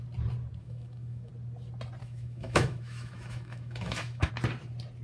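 A paper picture book being handled and its pages turned: soft paper rustling with a few sharp taps and flicks, the loudest about two and a half seconds in.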